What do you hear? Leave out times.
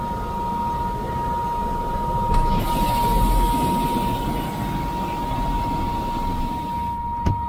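Helicopter running, with a steady high turbine whine over a low rumble.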